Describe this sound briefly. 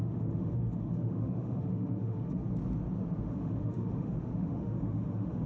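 Steady road noise inside a car cruising on an expressway: engine and tyre noise in the cabin.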